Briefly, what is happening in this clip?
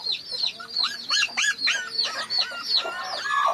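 Young Labrador puppies squeaking and whining in a constant stream of quick, high-pitched cries.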